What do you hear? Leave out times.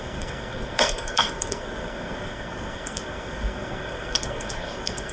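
Computer mouse and keyboard clicks.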